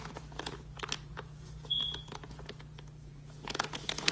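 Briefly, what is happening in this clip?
Parts packaging crinkling and crackling as it is handled and opened, in two bouts.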